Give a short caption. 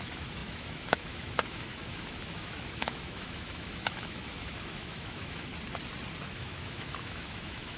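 Steady light rain with a constant hiss, and now and then a single louder drop landing close by, about eight in all.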